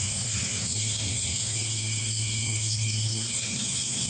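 Night insect chorus: crickets trilling steadily, with short high chirps repeating about twice a second. A low steady hum runs beneath and fades near the end.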